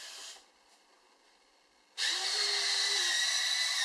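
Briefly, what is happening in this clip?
Electric retractable landing gear of an FMS P-51B XL model warbird cycling.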